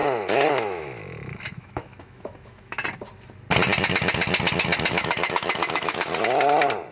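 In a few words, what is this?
impact wrench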